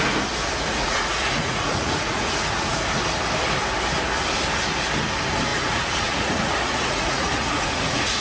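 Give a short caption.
Czech steam locomotive 477 043 moving slowly with a steady hiss of steam.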